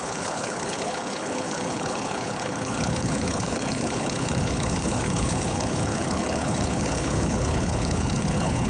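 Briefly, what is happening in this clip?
A boat's engine running steadily while under way on the river, with a low rumble that swells and fades several times.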